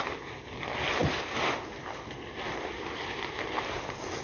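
Leafy branches rustling and crackling as a man handles and ties them into a bundle with a twisted grass rope, in irregular rustles that are loudest between a half and one and a half seconds in.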